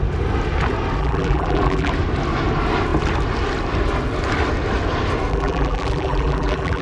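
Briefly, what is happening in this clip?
Wind rumbling steadily on the microphone over a moving dragon boat.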